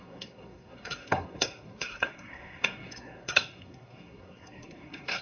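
Metal spoon and fork clinking and scraping on a ceramic plate, scooping up leftover rice: about ten sharp, irregular clinks, some leaving a brief ringing tone.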